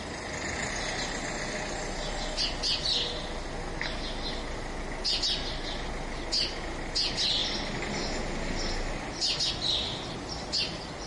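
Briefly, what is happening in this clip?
Small birds chirping over and over, short sharp calls over a steady low rumble of outdoor town background.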